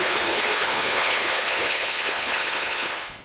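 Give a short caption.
Helium hissing out of a disposable helium canister's valve into a latex balloon as it inflates, with a thin high whistle over the hiss.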